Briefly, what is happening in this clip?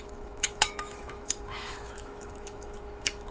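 Metal spoon clinking and scraping against a stainless steel pot and a small metal bowl while stew is ladled and eaten, in scattered sharp clinks, with a faint steady hum underneath.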